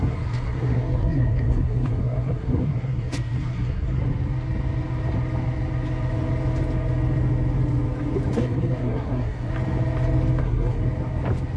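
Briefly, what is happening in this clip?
A fishing boat's engine running steadily, a loud low hum with a whining tone above it that fades and shifts in pitch a few times. Scattered clicks and knocks from work on the deck.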